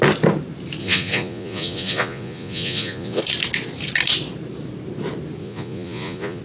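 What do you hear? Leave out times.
Soaked Purbasari Red antibacterial bar soap squeezed and crumbled by bare hands: irregular wet squelches and crisp crackles as the soft, waterlogged soap breaks into mushy lumps.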